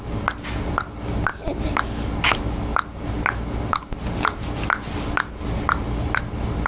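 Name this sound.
click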